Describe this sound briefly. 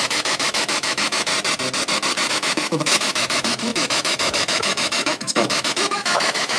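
Ghost-hunting spirit box (a radio scanning rapidly through stations) played through a small portable speaker.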